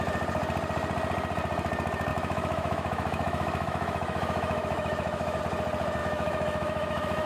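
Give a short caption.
Power tiller's single-cylinder diesel engine running steadily while the tiller works the soil.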